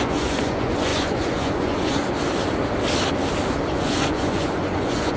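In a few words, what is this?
footsteps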